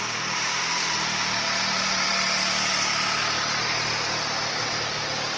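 MV Agusta Brutale 800's three-cylinder engine running steadily at idle, sounding healthy: a used engine in good running order.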